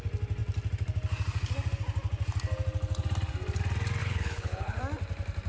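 Yamaha Exciter motorcycle's single-cylinder engine idling with a quick, even pulsing beat, swelling briefly about three and a half seconds in.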